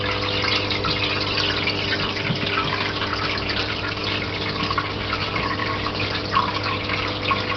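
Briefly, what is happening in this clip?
Aquarium filter running: a continuous trickling, dripping splash of water over a steady low hum.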